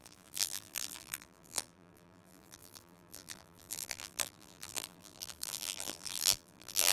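Foil Pokémon TCG booster pack wrapper crinkling as it is handled and torn open. The sharp, irregular crackles grow denser and louder over the last few seconds.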